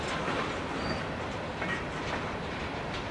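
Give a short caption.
Freight cars rolling slowly past: a steady rumble of steel wheels on rail, with scattered sharp clicks as wheels pass over the rail joints.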